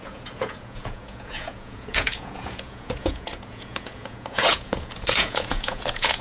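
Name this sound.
plastic wrap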